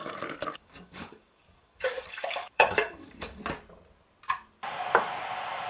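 Water running from a drinks dispenser's metal tap into a glass for about a second, followed by several sharp clinks and knocks of a stainless steel kettle lid and other kitchenware being handled. About four and a half seconds in, a steady hiss begins.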